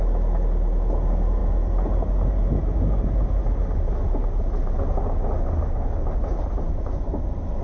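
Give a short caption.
A car driving along a road: a steady, deep rumble of road and engine noise.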